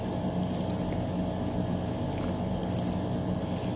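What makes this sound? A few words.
mouse click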